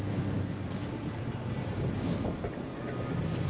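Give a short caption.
Boat engine running steadily under heavy wind noise on the microphone, with the sea rushing past the hull.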